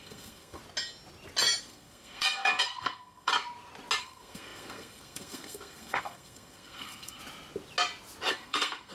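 Steel tire irons clinking and scraping against a motorcycle's spoked wheel rim as the old tire is levered off the rim. Irregular sharp metallic clinks, one ringing briefly, with softer rubbing between them.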